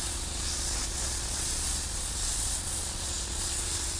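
Steam gun of a dry cleaner's spotting table hissing steadily, a gentle, controlled flow of steam played over a stain to heat the peroxide bleach so it works. A steady low electrical hum sits underneath.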